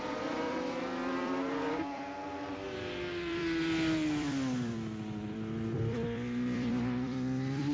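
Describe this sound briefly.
500cc two-stroke Grand Prix racing motorcycle engines at full throttle, the pitch climbing through each gear and dropping back at every shift.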